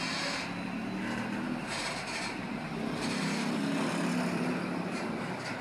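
Heavily loaded truck passing close by: its engine running under load with tyre and road noise, and several loud bursts of hiss.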